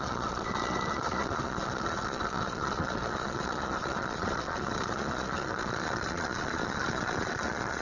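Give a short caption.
Stainless-steel moka pot on an electric coil burner gurgling and sputtering as coffee is forced up the spout into the upper chamber.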